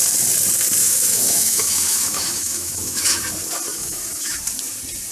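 Halved romaine lettuce hearts, oiled and salted, sizzling cut side down on the hot grate of a gas grill while they sear over direct heat. The sizzle slowly fades, with one brief tap a little after two and a half seconds in.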